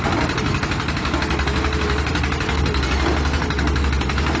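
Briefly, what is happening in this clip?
Caterpillar hydraulic excavator's diesel engine running under load while digging. Its pitch rises and falls as the hydraulics work the boom and bucket, with occasional sharp knocks.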